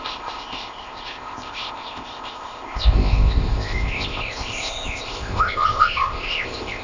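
Outdoor ambience of many small birds chirping and calling over a steady background hiss. About two and a half seconds in, the sound cuts to a louder bird chorus with a low rumble underneath.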